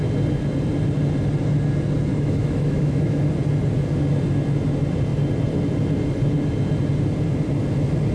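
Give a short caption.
Steady cabin noise inside a Boeing 777-300ER on final approach: a loud low drone from its GE90 turbofan engines and the rushing air, with a few faint, steady high whines above it.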